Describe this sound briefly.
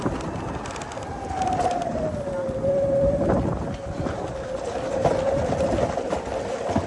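Electric scooter's motor whining as it rides.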